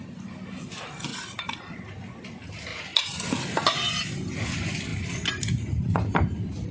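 Stainless steel bowls and a ladle clinking and scraping while curry is served. About three seconds in comes one sharp metallic clink that rings briefly.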